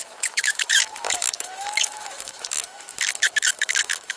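A long metal tool scraping, picking and knocking at a seized ABS wheel speed sensor stuck in its hub bore, breaking out its magnet core and copper winding. It makes many short, irregular scratches and clicks, with a couple of sharper knocks.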